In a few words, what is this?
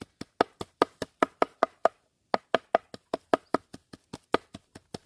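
knocks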